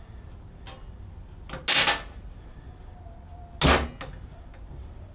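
Two sharp metal clacks about two seconds apart, with a few faint ticks between, from a 6 mm Allen wrench working the bolts of a BMX stem's top clamp.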